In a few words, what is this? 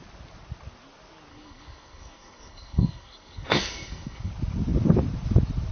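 microphone noise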